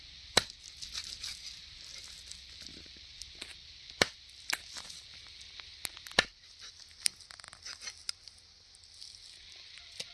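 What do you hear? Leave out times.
Hand chopping with a knife on a cutting board.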